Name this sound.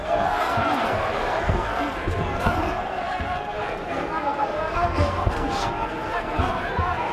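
crowd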